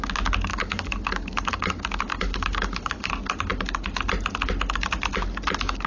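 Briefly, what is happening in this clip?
Typing on a Keychron V1, an ABS plastic tray-mount mechanical keyboard fitted with Gateron North Pole linear switches and a silicone case dampener: a steady stream of keystrokes that sounds muted, with the dampener taking away much of the sound.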